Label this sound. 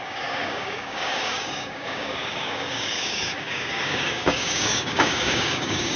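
steam locomotive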